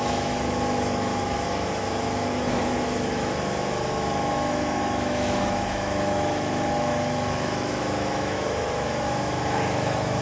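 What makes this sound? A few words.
machine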